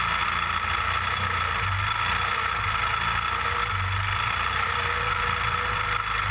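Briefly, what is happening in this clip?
Onboard sound of a caged dirt-oval racing kart's small single-cylinder engine running steadily at low revs while the kart rolls slowly, heard close up from the camera on the kart.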